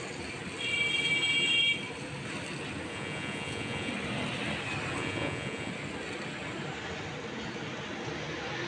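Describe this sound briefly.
Roadside street noise: a steady hum of traffic under background chatter, with a few short, high vehicle horn toots.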